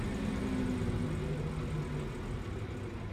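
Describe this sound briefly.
Scania K340EB4 coach with an Irizar PB body, heard from inside the passenger cabin: the diesel engine's steady note over road noise while it travels.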